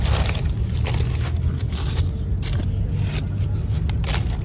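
Dry fallen leaves rustling and crackling as a hand gathers them and piles them over a plastic toy car, in several short bursts.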